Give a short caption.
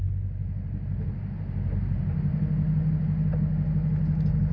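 Truck-mounted V-box salt spreader at work, the truck's engine and the spreader running with a steady low hum while the spinner throws salt onto the pavement.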